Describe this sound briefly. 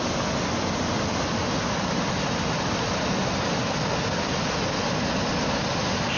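Steady rush of a river in flood pouring over a weir, the water swollen by rainfall.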